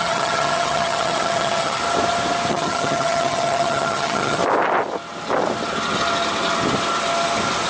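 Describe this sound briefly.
Yale Veracitor 60VX forklift's engine idling, with a steady high whine over the low running sound.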